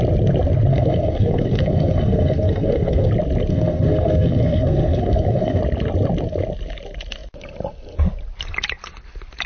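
Muffled underwater rush of moving water heard through an action camera's waterproof housing, low and steady, fading about six and a half seconds in. A few short sharp splashes and clicks follow near the end.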